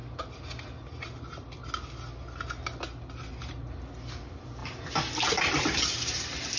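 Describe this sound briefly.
Chopped boiled eggs being tipped and scraped out of a container into a glass bowl of diced potatoes.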